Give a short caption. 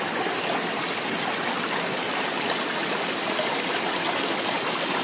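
A shallow creek's water running steadily over rocks.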